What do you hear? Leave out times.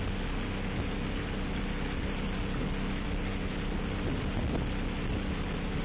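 Skiff's outboard motor running loud and steady under way, its even drone over a continuous rushing noise.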